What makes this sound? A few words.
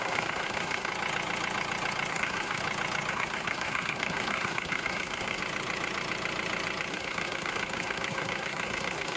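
truck engine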